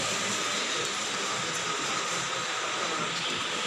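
Steady rushing background noise of a room, even throughout, with a faint steady whine in it and no voices standing out.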